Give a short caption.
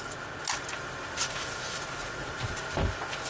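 Kitchen handling sounds: a few sharp clicks and knocks of jars and utensils set down and picked up on a granite counter.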